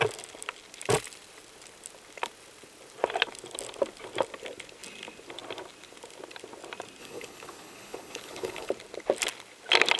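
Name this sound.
underwater bubbles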